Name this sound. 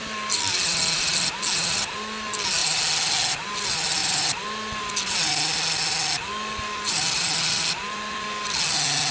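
rotary tool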